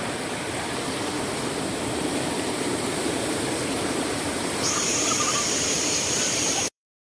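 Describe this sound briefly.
Waterfall rushing.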